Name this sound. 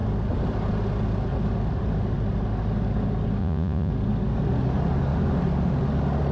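aircraft engine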